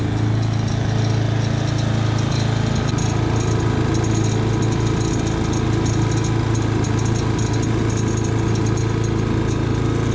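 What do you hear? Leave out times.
Lawn mower's small engine running steadily.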